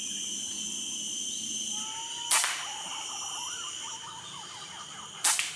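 Two sharp air-rifle shots about three seconds apart, over a steady high insect drone and faint whistled bird calls.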